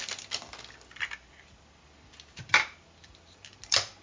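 Clear hard-plastic pen case being handled and opened, giving a few sharp plastic clicks and taps. The loudest click comes near the three-second mark and another about a second later. Before them, the crinkle of the cellophane wrap dies away.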